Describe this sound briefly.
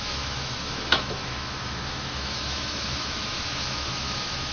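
Ground meat sizzling in a wok over a gas wok burner, which keeps up a steady low hum.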